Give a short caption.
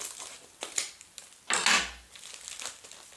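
Plastic packaging crinkling and rustling as a bubble-lined plastic mailer is handled and opened.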